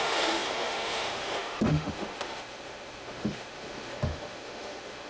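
Handling noises: a rustle, then one sharp knock about one and a half seconds in and two softer knocks, with a few clicks just before the sound cuts off.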